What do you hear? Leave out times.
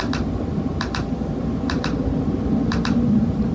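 Remote control buttons being pressed one after another to scroll an IPTV box's menu list.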